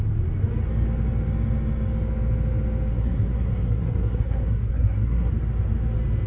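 Farm machinery's diesel engine running steadily under hydraulic load, heard from inside the cab, as a hydraulic grab lowers a ripped bag of wheat into a loader bucket. A steady whine comes in about a second in.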